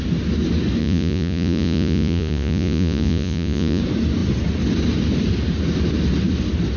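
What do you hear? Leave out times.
Freight train of covered hoppers and boxcars rolling past: a steady, loud low rumble of steel wheels on the rails.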